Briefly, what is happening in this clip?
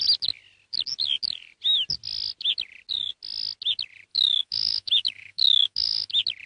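Eurasian skylark singing: a long, unbroken stream of rapid high chirps, trills and warbles.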